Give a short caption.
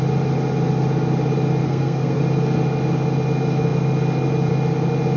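KiHa 40 diesel railcar running steadily, heard from inside the passenger cabin: an even, unchanging engine drone with the running noise of the train.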